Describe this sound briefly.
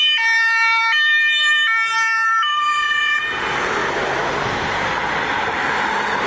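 German two-tone emergency siren on an approaching ambulance, switching back and forth between a high and a low pitch.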